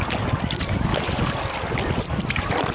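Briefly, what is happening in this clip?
Kayak paddle strokes splashing and water dripping in irregular small splashes and ticks, over a steady rumble of wind on the microphone.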